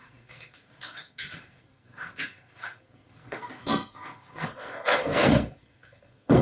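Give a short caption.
Cardboard box opened by hand: short rustles and scrapes of the flaps.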